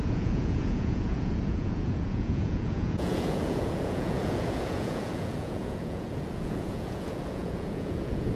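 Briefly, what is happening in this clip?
Steady rush of heavy ocean surf breaking, with wind noise on the microphone.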